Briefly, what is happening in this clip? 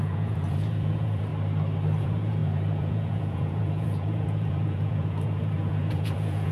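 Sewing machine stitching a quilt cover, giving a steady low hum with a few faint clicks.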